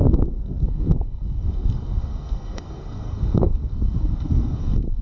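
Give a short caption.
Wind buffeting the microphone.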